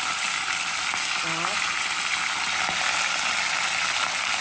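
Raw meat chunks frying in very hot oil in a cast-iron pot: a steady, loud sizzle with a couple of sharp pops. The meat was not patted dry, so its moisture makes it sizzle and spit.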